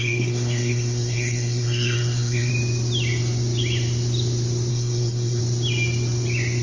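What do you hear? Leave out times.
Woodland insects droning steadily, with groups of short bird chirps coming in bursts, over a steady low hum that is the loudest thing in the mix.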